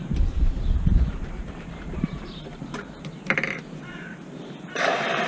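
A few light knocks and handling sounds, then, about five seconds in, an aerosol can of catering whipped cream starts spraying onto an ice cream sundae with a sudden, steady hiss.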